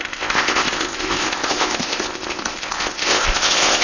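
Clear plastic wrapping crinkling as it is pulled and handled off a rolled-up diamond painting canvas, louder for about a second near the end.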